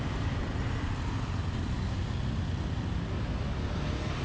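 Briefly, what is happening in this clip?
Steady low rumble of engine and road noise while riding through busy city traffic of motorbikes and tuk-tuks.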